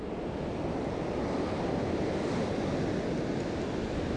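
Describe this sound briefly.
Ocean surf washing steadily through the shallows, with wind rumbling on the microphone.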